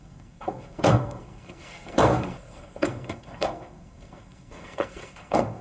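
Plastic locking tabs of a Whirlpool dryer's control console being lifted and released from the top panel: a series of about six sharp clicks and knocks, the two loudest about one and a half and nearly two seconds in.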